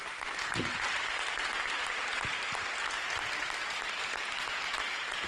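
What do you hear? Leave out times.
Audience applauding: dense clapping that starts suddenly and keeps up at a steady level, with single sharp claps standing out.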